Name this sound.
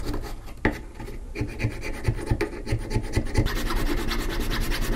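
file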